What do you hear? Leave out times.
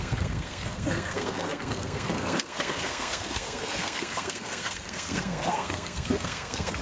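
Seawater splashing and sloshing steadily and fairly loudly around a person in the ocean.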